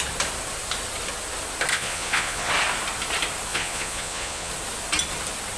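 Scattered metal clicks and taps of hand wrenches working the bolts of a screw air compressor's oil tank cover as it is being dismantled, about a dozen at uneven intervals.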